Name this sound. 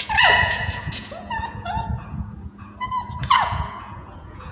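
dog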